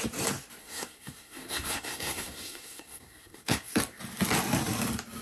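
Cardboard shipping box being torn and pulled open: a run of rubbing and scraping, with two sharp snaps about three and a half seconds in.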